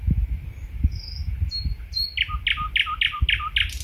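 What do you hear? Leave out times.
Thrush nightingale singing in varied phrases: short whistled notes and upward slurs, fast clicking trills and harsh rasping rattles, with pauses between phrases.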